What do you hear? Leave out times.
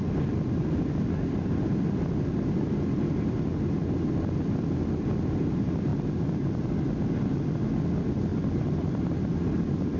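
Steady cabin rumble of a Boeing 737-800 climbing out just after take-off: its CFM56-7B turbofan engines and the rush of air over the fuselage.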